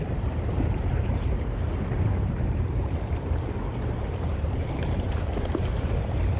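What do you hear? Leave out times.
Rushing water of a shallow salmon creek with wind buffeting the microphone.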